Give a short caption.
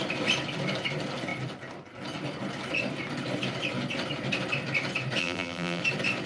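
Hand-cranked rotary egg beater clamped to the counter, cranked fast to whisk pancake batter in a plastic tub: a continuous whirring rattle of gears and beaters.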